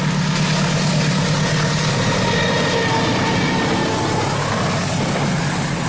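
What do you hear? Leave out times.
Diesel-hauled passenger train approaching, its locomotive engine drone building steadily.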